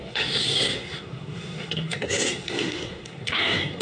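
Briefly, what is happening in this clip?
A person slurping and chewing noodles: soft, wet, irregular mouth sounds.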